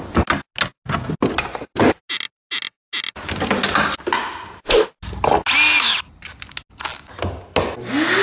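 Scattered clicks and knocks of tools and wood being handled as a board is clamped into a pocket-hole jig. Near the end a power-tool motor spins up with a rising whine and keeps running steadily.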